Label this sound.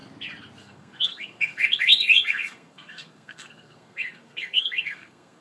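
songbird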